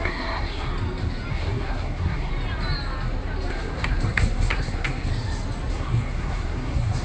Taipei, Taiwan - soundwalk
Southeast Asian labor holiday gathering shops and streets, Sony PCM D50 + Soundman OKM II